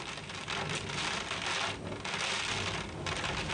Soundscapes > Indoors
Wind & Rain on Window
Recording of a stormy night with rain lashing against the window. Recorded on phone.
atmospheric, field-recording, rain, rain-on-window, storm, stormy, weather, wind-howling